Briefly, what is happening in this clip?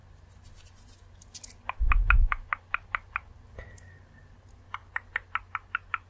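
Close-miked rapid tongue clicking.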